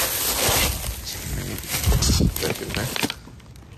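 Thin plastic bags rustling and crinkling as gloved hands handle bagged produce, loudest in the first second, with a few short handling knocks and a brief louder burst a little past two seconds.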